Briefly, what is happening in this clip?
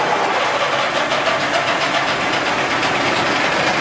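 DAF marine diesel engine running just after its first start in six months, with a rapid, even clatter.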